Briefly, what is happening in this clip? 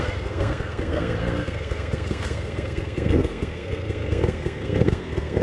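Two-stroke enduro dirt bike engine lugging at low revs, with clatter as the bike climbs over rocks.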